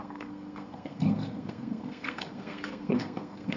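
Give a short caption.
English bulldog eating noisily from a steel bowl: irregular chewing, licking and sharp clicks, with short breathy bursts in between.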